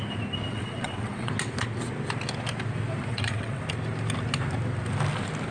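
Scattered clicks and light mechanical knocks, the sharpest about one and a half seconds in, over a steady low hum.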